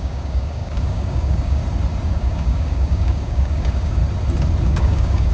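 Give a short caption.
Steady low rumble of engine and road noise inside the cabin of a moving bus.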